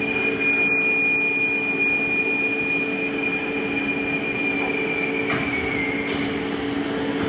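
Mori Seiki MV-40 CNC vertical milling machine running under power: a steady high whine over a lower steady hum, the whine dropping slightly in pitch near the end.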